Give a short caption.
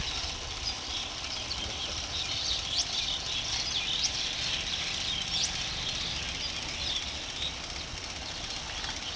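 Small solar-panel-powered electric pump running steadily, driving a thin high-pressure water jet from a spray lance, with scattered high chirps over it.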